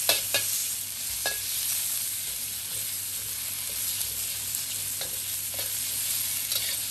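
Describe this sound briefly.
Slices of fatty pork belly sizzling and frying in hot oil in a wok, with a spatula scraping and clicking against the pan as they are stirred so their fat renders out.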